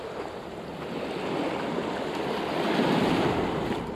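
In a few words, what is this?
ocean surf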